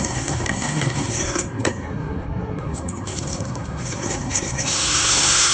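Light crackling of Cheez-It crackers crushed under a wooden rolling pin. About five seconds in comes a loud, steady hiss lasting about a second as the crushed cracker crumbs are poured into a glass mixing bowl.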